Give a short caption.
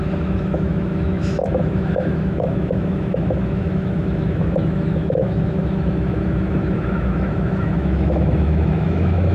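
Diesel commuter railcar running over an elevated flyover.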